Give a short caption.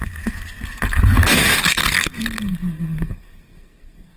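Skis scraping and chattering over hard, tracked snow.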